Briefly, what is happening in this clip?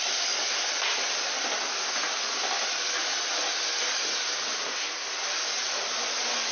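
LEGO model suspension train's Power Functions M-motors and gear trains running, a steady whirring hiss that dips and swells a few times as the train moves around the loop.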